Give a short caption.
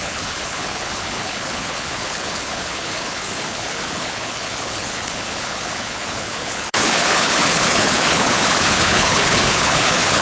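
Flash-flood water rushing across a road and pouring off its edge, with rain.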